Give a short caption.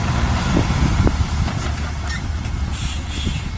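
Ten-wheel dump truck's diesel engine running steadily with a low rumble while its raised bed tips out a load of soil.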